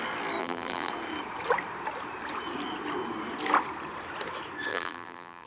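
Water lapping and rippling around a slow, drifting RC model motor yacht, with the faint whine of its twin 540 electric motors dying away in the first second or so. A few short, sharp sounds stand out, the loudest about four seconds in, and everything fades out at the end.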